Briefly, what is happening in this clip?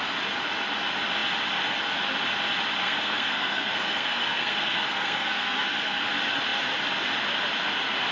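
Jet airliner engines at taxi power: a steady rush with a faint whine.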